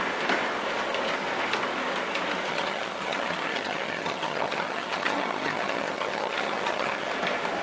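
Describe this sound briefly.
Bachmann Class 20 OO gauge model diesel locomotive and its goods vans running along the track: a steady running noise with frequent light, irregular clicks from the wheels on the rails.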